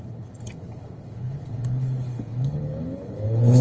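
Car engine running while driving, its pitch climbing over the last second or so as the car accelerates.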